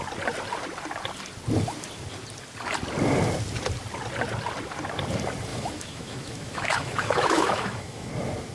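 Kayak paddle strokes splashing in river water, irregular and a second or two apart, with the strongest splash about six and a half seconds in.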